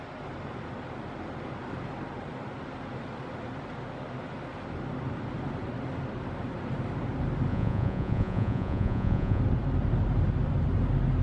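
Steady running noise aboard a moving ferry: a low engine rumble under wind and rushing water, the rumble growing louder about halfway through.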